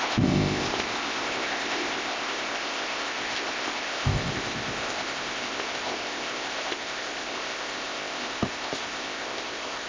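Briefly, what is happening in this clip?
Heavy rain falling steadily.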